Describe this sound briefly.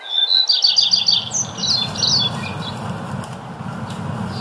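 Birds chirping.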